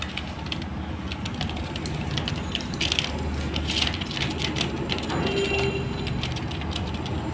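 Budgerigars in a wire cage making irregular small clicks and scratches as they move about and nibble at a leaf held through the bars, with denser bursts of clicking about three and four seconds in.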